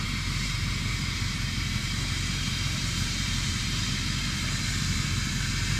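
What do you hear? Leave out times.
John Deere combine running steadily at close range, a constant low engine drone with a broad mechanical whir over it.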